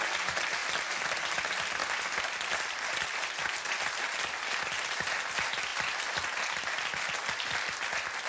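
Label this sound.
applause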